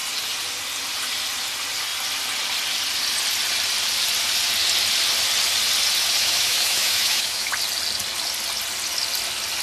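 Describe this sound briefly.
Samosas deep-frying in a pot of hot oil.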